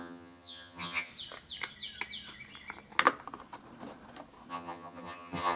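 Hard plastic clicks and knocks as the air filter and its cover are fitted back onto a Husqvarna 128LD string trimmer, with the loudest click about two and a half seconds in and a cluster of clicks near the end. A run of about five short, high, falling chirps sounds about half a second in.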